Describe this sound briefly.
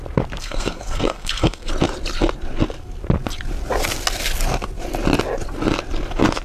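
Shaved ice being bitten and chewed, mouthful after mouthful: rapid, closely spaced crisp crunches.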